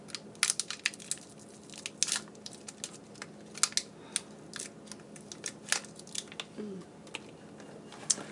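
Foil wrapper of a chocolate praline crinkling and crackling as it is peeled open by hand, in many irregular sharp crackles.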